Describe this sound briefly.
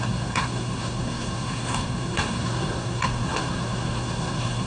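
Soldering iron dragging copper solder wick across circuit-board pads to soak up old solder.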